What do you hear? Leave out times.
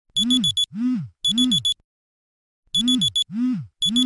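Smartphone alarm going off.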